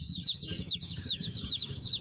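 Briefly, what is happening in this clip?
A crowd of baby chicks peeping constantly, many short, high, downward-sliding cheeps overlapping one another.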